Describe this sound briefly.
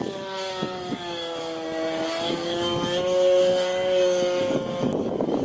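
Irvine 53 two-stroke nitro glow engine of a radio-controlled Sbach 342 aerobatic model plane flying overhead, a steady propeller drone.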